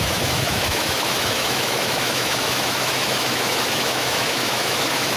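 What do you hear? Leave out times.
Steady rush of water flowing over the rocks of a shallow stream.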